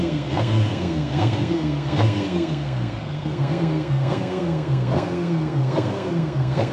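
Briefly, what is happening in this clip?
MV Agusta Brutale 1000 RR's 998 cc inline-four, cold on its first start, idling steadily.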